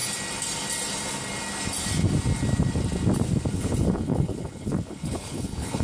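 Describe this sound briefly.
Hardware weighing and packing machine running.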